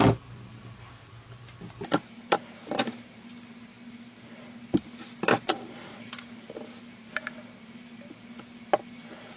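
Small glass bottles and plastic spray pump tops being handled and set down on a tabletop: scattered clicks and knocks, the loudest about five seconds in.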